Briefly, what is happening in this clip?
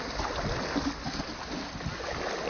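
River water sloshing and splashing steadily around legs wading through a knee-deep, shallow river.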